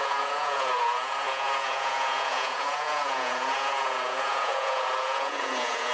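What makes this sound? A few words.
angle grinder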